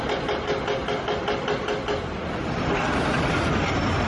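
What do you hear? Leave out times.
City street and construction-site noise.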